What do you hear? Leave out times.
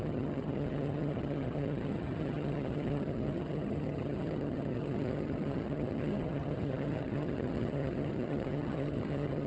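Small aircraft engine and propeller of a powered parachute-wing craft running steadily in flight, heard loud from on board as a continuous drone with a steady hum.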